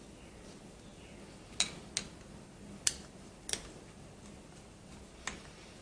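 A screwdriver clicking against the metal screws and cover of a small engine carburetor as the cover screws are backed out: five short, sharp metallic clicks spread over a few seconds, with faint room tone between them.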